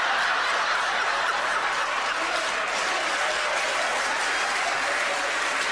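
Live studio audience applauding steadily.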